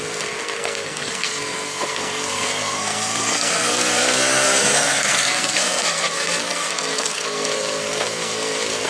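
Small supermoto motorcycle engine pulling away under load: its pitch climbs as it revs up to a peak about four and a half seconds in, then eases off and holds steady.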